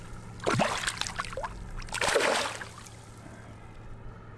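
Lake water splashing twice close to the boat, over a steady low hum.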